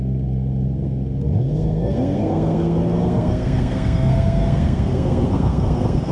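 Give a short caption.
Bass boat's outboard motor running at low speed.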